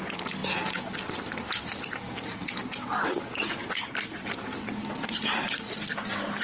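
A person eating corn noodles in tomato-and-egg sauce close to a clip-on microphone: a steady run of quick, wet mouth clicks and smacks of chewing.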